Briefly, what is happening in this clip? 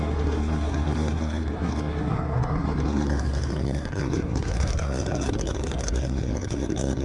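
Motorcycle engine running at road speed, with heavy wind noise on the bike-mounted microphone.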